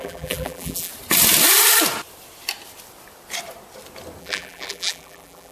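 A short burst from an air tool, about a second in, rising and falling in pitch as it spins out a crankshaft main bearing cap bolt on a Jeep 4.0 inline-six block. Light metal clinks of bolts and tools come before and after it.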